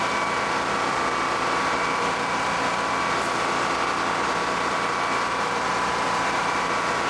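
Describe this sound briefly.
A sawmill's engine running steadily, with a constant high whine over the engine noise.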